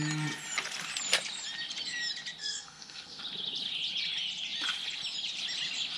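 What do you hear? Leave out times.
Spring songbird chorus, many small birds twittering and chirping without pause.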